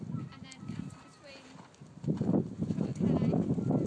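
Horse's hooves thudding on a soft rubber-and-sand arena surface, growing louder about halfway through as the horse comes close.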